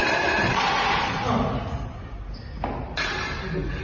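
Steel sidesword blades clashing in sparring: three quick clashes in the first second, then two more about three seconds in, each ringing briefly.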